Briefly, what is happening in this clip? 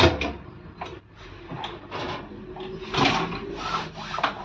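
Sheet-metal power-supply unit of a Mitsubishi D70 printer being pulled off the printer and handled. Irregular clicks, scrapes and metal knocks come as the panel and its cables are moved and set down on a bench.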